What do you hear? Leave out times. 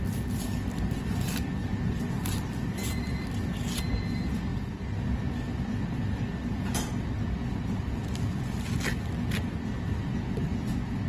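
Knife chopping an onion on a plastic cutting board.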